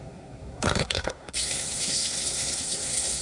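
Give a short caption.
A few knocks.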